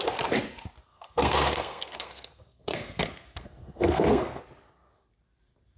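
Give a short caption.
Whole yellow croakers being turned over by hand in their box.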